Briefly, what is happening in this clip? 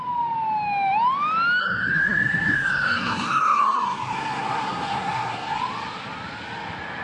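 Fire engines on an emergency run with wail sirens, each tone slowly rising and falling, and tyres hissing on a wet road.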